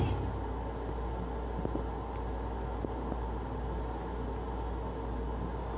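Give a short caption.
Steady low rumble of an LIRR M7 electric railcar heard inside its small restroom, with a few sharp knocks.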